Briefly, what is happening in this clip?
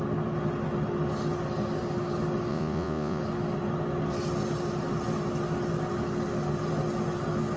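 Workshop machine motor running steadily: an even hum with a constant mid-pitched tone.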